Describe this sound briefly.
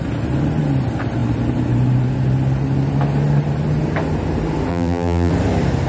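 A motor vehicle's engine running steadily close by.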